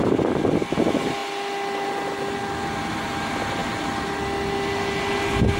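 Handheld mini fan running: a steady small-motor whine and hum. A low gusty rumble of its airflow blowing on the microphone covers the first second or so and returns near the end.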